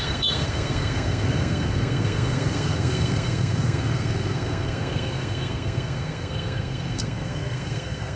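Street traffic noise, a steady low rumble of road vehicles, with two short high beeps just after the start and a single click near the end.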